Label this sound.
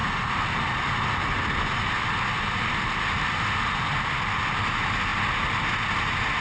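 wind noise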